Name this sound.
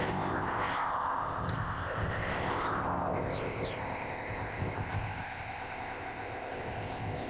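floodwater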